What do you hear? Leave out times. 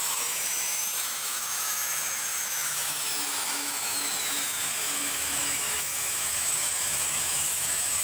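Handheld electric angle grinder running with its disc grinding along a 5 mm acrylic sheet, the motor's whine wavering in pitch as the load changes.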